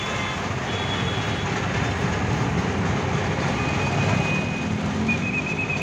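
Steady vehicle engine rumble and street noise, with a high thin tone sounding briefly about three and a half seconds in and again, wavering, near the end.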